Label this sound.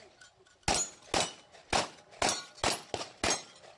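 gun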